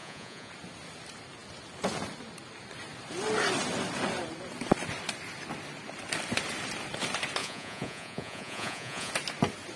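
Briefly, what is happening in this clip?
Machete chops into toko palm leaf stalks, a few sharp separate strikes, between swells of dry rustling as the big fan-shaped fronds are pulled through the undergrowth and handled.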